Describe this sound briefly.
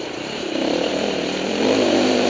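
Off-road dirt bike engine heard from the bike itself, revving up and dropping back again and again as the rider opens and closes the throttle.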